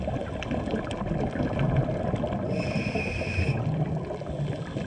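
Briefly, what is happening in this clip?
Scuba regulator breathing underwater.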